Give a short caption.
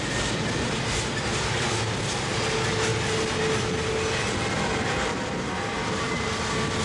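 Double-stack container well cars of a long freight train rolling past with steady rumbling and clickety-clack of wheels.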